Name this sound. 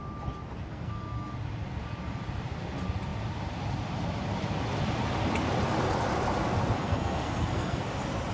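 diesel locomotive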